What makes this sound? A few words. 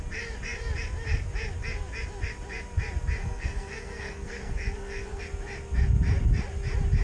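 waterfowl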